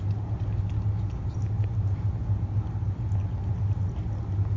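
A cat licking a lickable paste treat from a squeeze tube, heard as faint scattered wet clicks over a steady low hum.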